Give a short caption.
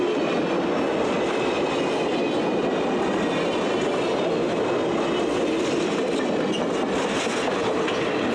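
Reading & Northern passenger coaches rolling past at speed: a steady loud rumble with repeated sharp clicks of the wheels over rail joints and the crossing.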